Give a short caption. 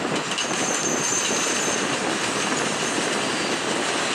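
Kawasaki R188 subway train pulling into an elevated station. High wheel squeals come first as it approaches.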